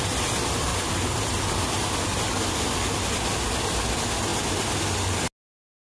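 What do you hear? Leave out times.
A small waterfall pouring into a rocky pool: a steady, full rush and splash of falling water with no break.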